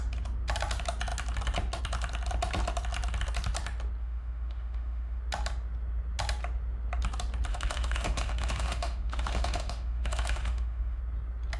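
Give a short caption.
Typing on a computer keyboard: quick runs of keystrokes with short pauses between them. A low steady hum runs underneath.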